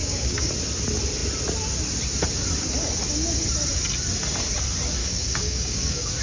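Steady high-pitched insect chorus, a summer drone of cicadas or crickets, with a low background rumble and faint distant voices.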